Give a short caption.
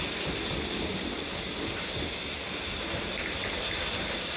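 Water sprayed from a hose nozzle onto the opened indoor unit of a wall-mounted air conditioner during cleaning, a steady hissing spray splashing off the unit into a plastic drain cover.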